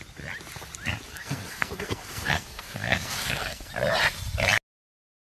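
Wild pigs grunting and squealing in the undergrowth, a quick run of short rough calls, some rising in pitch, that grow louder and then cut off suddenly near the end.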